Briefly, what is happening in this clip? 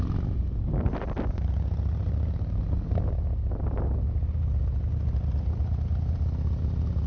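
Harley-Davidson V-twin motorcycle engines running at low speed, a steady low rumble.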